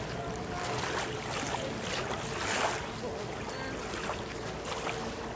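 Riverbank ambience: wind on the microphone and small waves lapping at the shore, with a faint steady hum underneath and soft swishes every second or so.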